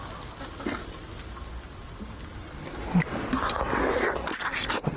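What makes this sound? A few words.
food handling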